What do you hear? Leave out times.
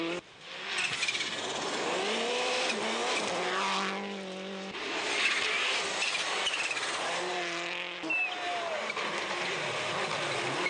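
Subaru Impreza WRC rally cars' turbocharged flat-four engines revving hard at speed, the pitch climbing and dropping again and again through gear changes, over a rush of tyre noise. Several short passes follow one another.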